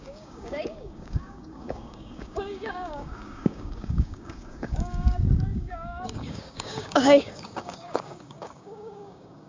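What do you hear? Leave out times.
Voices calling out at a distance with wavering, drawn-out calls, over scattered footsteps and knocks on a concrete path.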